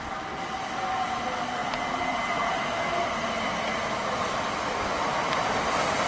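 Class 377 Electrostar electric multiple unit approaching along the platform, its running and wheel noise growing steadily louder, with a whine that falls slightly in pitch and a few faint clicks.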